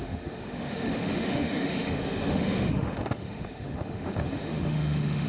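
A rake of Mk2 and Mk1 passenger coaches passing at speed: steady rolling wheel noise with a few sharp clicks of wheels over rail joints. About four and a half seconds in, a steady low engine hum comes in as the rear Class 66 diesel locomotive approaches.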